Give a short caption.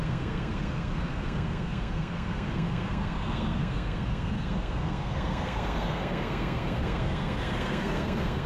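Busy street traffic of motorbikes and cars heard on the move, a steady road and engine rumble throughout.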